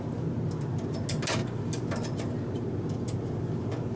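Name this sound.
knitting machine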